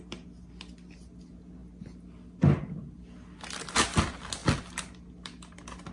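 A single sharp thump about two and a half seconds in, then a plastic food bag crinkling and rustling as it is handled, for about a second and a half.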